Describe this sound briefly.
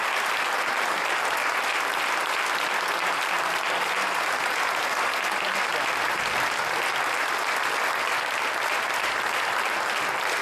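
Theatre audience applauding.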